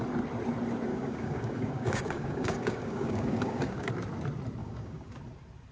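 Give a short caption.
Small ridable 7 1/4-inch gauge train rolling along the track, wheels rumbling and clattering on the rails with a whine that slides down in pitch as it slows.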